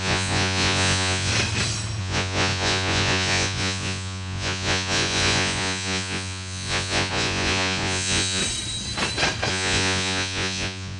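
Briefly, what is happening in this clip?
Empty coal hopper cars rolling past and clattering over rail diamond crossings.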